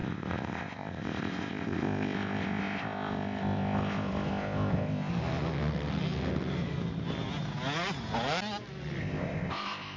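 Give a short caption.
Several motocross bike engines revving up and down around a dirt track, the pitch rising and falling as riders throttle through the turns.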